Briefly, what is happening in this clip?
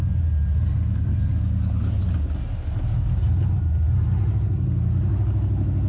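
Off-road vehicle's engine running under load at crawling speed, its revs rising and falling again and again as it works over the obstacles. Occasional knocks and clatter come through over it.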